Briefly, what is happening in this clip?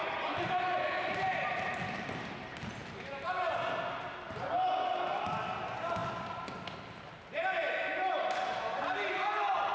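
Basketball game in a sports hall: players and coaches calling out, with the ball bouncing on the court.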